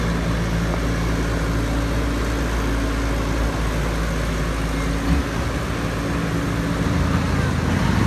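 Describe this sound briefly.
Caterpillar E120B excavator's diesel engine running steadily.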